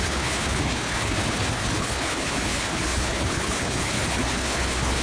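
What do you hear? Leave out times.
Heavy rain pouring steadily onto pavement and floodwater, an even hiss.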